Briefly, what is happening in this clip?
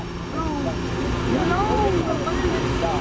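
Twin-turbocharged diesel engine of a limited pro stock pulling tractor running at the starting line as it is brought up to speed.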